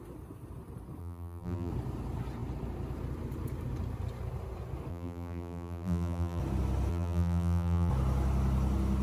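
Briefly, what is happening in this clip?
Fishing boat's engine running under way, a steady low drone with rushing noise over it.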